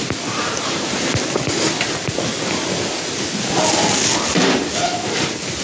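A hushed room with a steady hiss, broken by a few sharp small clicks in the first couple of seconds and a brief rustle with a knock about four seconds in: people in the pews shifting and handling small things.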